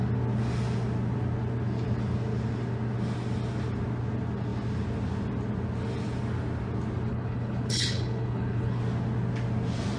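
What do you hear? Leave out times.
Fujitec hydraulic elevator car descending with a steady low hum.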